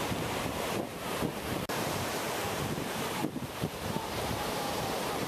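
Ocean surf breaking and washing up the beach, with wind buffeting the microphone; a steady rush, broken by a brief dropout about one and a half seconds in.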